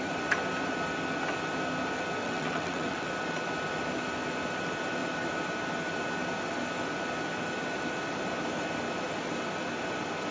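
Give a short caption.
Steady mechanical drone of machinery noise with constant high whining tones, unbroken throughout, with a couple of faint brief clicks.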